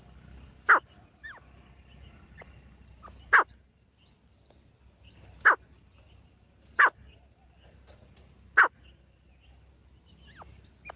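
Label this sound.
francolin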